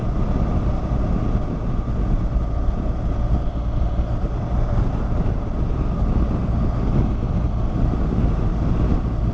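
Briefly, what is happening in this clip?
A motorcycle on the move: steady engine and road noise with wind rushing over the microphone.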